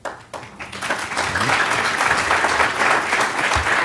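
Audience applauding: a few scattered claps build within about a second into steady applause.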